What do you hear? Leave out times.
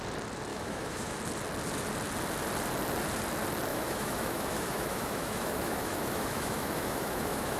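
Electric motor and propeller of an HK Skipper RC seaplane running steadily in flight, heard from a camera mounted on the airframe, mixed with rushing wind.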